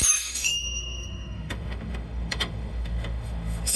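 A sharp metallic clank that rings for about half a second, then light irregular metal clicks as a socket spanner works the rusty nyloc nut off a VW T4 track rod end ball joint.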